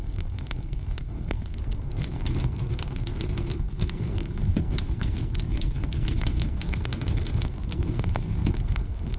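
Small wood fire crackling, with irregular sharp pops over a low, steady rumble of burning.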